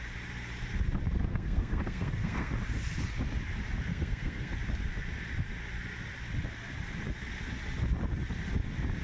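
Off-road vehicle engine running steadily, with rumbling wind noise on the microphone that gets louder about a second in.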